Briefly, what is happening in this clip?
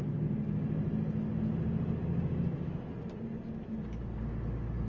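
Scania 113 truck's diesel engine running under way, a low steady drone heard inside the cab.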